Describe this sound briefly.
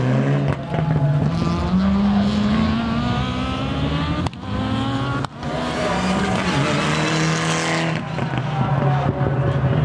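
Rally cars racing through a circuit stage one after another, their engines revving hard and dropping back through gear changes as they brake and accelerate through the corners, with some tyre squeal.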